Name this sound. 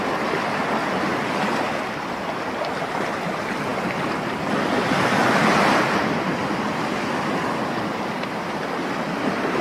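ocean waves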